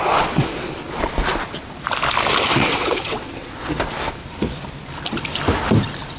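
Scattered knocks and rustles of rod and line against a plastic kayak hull, with light water splashing, as a small hooked largemouth bass is brought alongside and lifted by the line. There is a noisier patch about two seconds in.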